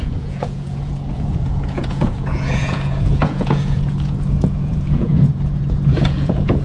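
Small boat's motor running steadily at low speed with a low hum, and a few sharp knocks and rubbing as a flounder is handled right against the microphone.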